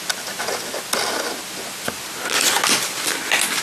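Bicycle Table Talk playing cards being handled and spread by hand: faint scattered card slides and soft clicks, with a small cluster of louder clicks about two and a half to three and a half seconds in.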